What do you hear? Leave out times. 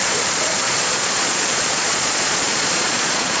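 Water rushing down the Kuang Si Falls cascades: a steady, unbroken rush with no let-up.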